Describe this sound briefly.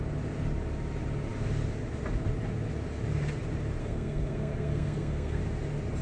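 A 2002 Bayliner 4788 motor yacht's twin diesel engines running steadily under way as a low drone, with a few scattered knocks and ticks.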